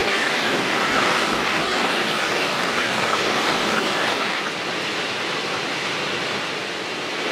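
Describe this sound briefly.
Water running steadily in a tiled bathhouse.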